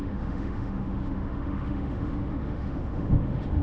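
Cargo van driving, heard from inside the cab: steady engine and road rumble, with a couple of short low thumps near the end.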